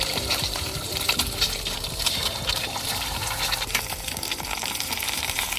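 Eggs frying in hot oil in a frying pan: a loud sizzle full of sharp crackles and spatters, which cuts off abruptly about five seconds in.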